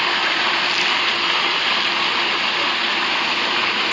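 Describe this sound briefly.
Steady rushing hiss of running water, with a faint steady hum under it.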